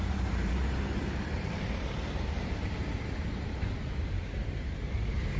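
Steady road-traffic noise: a continuous low rumble of vehicles with a hiss of tyres and air above it.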